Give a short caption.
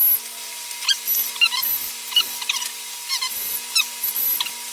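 Screwdriver backing out the steel bottom-cover screws of a laptop: a series of short, irregular squeaks and clicks, with brief high-pitched whines coming and going between them.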